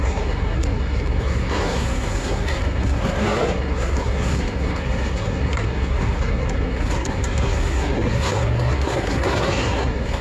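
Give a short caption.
Paper and card rustling and scraping as a handmade junk journal's pages, pockets and tucked ephemera are handled, with scattered small crinkles and clicks.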